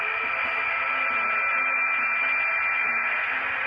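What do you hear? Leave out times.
Model train rolling stock running past on the layout track: a steady whirring rolling noise with a high thin whine held throughout.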